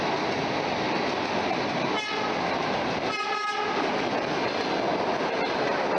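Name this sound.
train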